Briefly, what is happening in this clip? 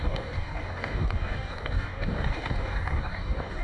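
Wind buffeting the microphone with a steady low rumble, over a hiss of wind and water, with a few small clicks and knocks from handling the fish grip and lure.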